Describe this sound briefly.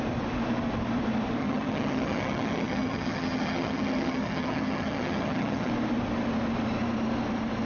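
JR Kyushu 783 series electric train standing at the platform, giving a loud, steady hum and drone.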